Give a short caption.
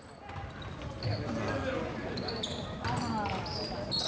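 A basketball being dribbled on a hardwood gym floor, with short sneaker squeaks now and then and voices in the hall behind.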